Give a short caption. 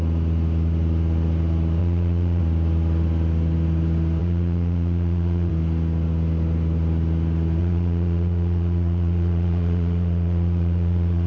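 Single-engine light aircraft's piston engine and propeller droning steadily in flight, a loud, even low hum.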